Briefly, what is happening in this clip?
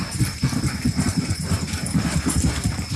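Quick, even hoofbeats of a Colombian paso fino colt being ridden in its four-beat gait. The hooves land on a soft dirt floor, so the beats come as dull low thuds.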